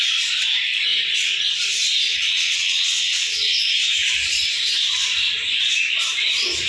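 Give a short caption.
Budgerigars chirping and chattering without pause, many birds at once, with occasional soft rustles.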